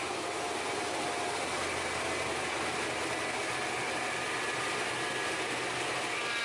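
Old pickup truck's engine running as the truck creeps along under its own power, with the engine note sliding up and down near the end as it is revved.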